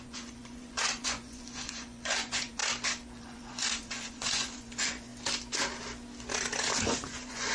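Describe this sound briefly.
Scissors cutting through two stacked sheets of paper: a long run of short, irregular snips.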